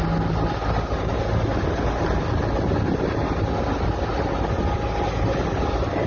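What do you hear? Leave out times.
Suzuki 150 outboard motor running as the boat moves through chop, with water rushing and wind on the microphone.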